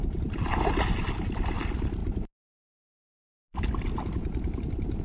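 Shallow water sloshing and gurgling around a wading angler's legs, over a steady low rumble. The sound cuts out completely for about a second midway.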